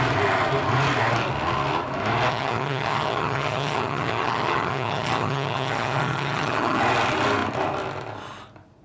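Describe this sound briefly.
Hand-cranked bench grinder whirring as it is turned, with a small metal knife part rubbed against its spinning buffing wheel.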